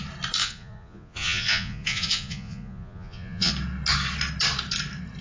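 Small plastic domino blocks clicking and clattering as they are picked from a pile and slid into a red plastic block magazine for a domino-laying toy train. The clicks are light and come irregularly, about nine of them.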